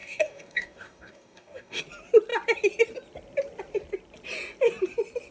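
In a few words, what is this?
laughter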